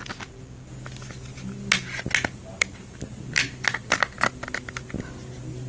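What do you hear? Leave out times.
Plastic back cover of an LG Phoenix 3 phone being pried off by fingernail: irregular sharp clicks and snaps as its clips let go, over a faint steady low hum.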